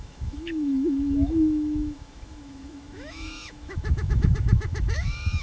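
Greater prairie chickens booming: two low, hollow, hooting moans about a second and a half each, with a small hiccup in the pitch partway through, in the first half. After that come high whooping calls that rise and fall, about three and five seconds in, with a quick run of clucking notes between them. This is the males' courtship display.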